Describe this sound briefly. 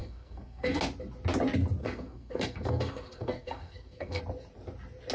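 Handling noise as a new rubber bellow gasket is worked by hand onto the drum opening of a Whirlpool Duet front-load washer: irregular clicks, knocks and low thuds of rubber and fingers against the plastic and metal rim, with scraping between them.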